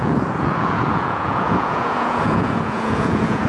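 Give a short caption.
Boeing 737's jet engines at takeoff power during the takeoff roll, a steady roar that builds slightly as the jet comes on head-on.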